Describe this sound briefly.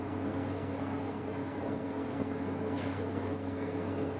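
Belt-driven line shafting and rice-milling machinery of a steam-powered rice mill running steadily: a continuous mechanical din with a few steady low hums.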